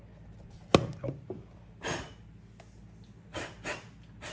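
A paper watch box being handled: one sharp knock about a second in, then a few short rustling scuffs.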